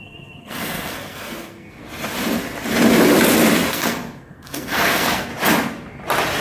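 Handling noises from unboxing a drill kit: a run of rustling, scraping bursts of a second or two each, the longest and loudest in the middle, then several shorter ones.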